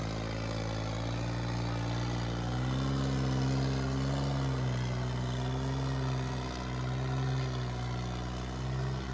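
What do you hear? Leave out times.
Diesel tractor engine running hard at high revs, its pitch sagging and recovering.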